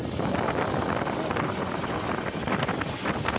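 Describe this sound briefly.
Motorcycle on the move.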